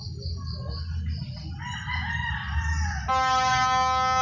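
A rooster crowing: a few broken opening notes about one and a half seconds in, then one long, loud held note that drops off just before the end.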